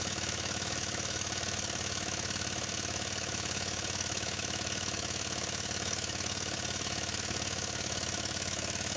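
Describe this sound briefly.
Rig-mounted pneumatic rock drill hammering steadily as it drills an anchor hole into a stone wall, a dense, even run of rapid blows.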